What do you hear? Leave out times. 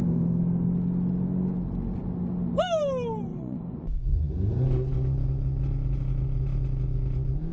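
Audi S3 8V's turbocharged 2.0-litre four-cylinder, with its exhaust resonators deleted, accelerating hard: the engine pitch climbs and drops back at each upshift, several times over.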